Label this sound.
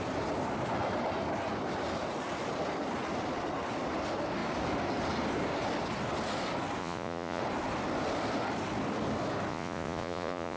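freight train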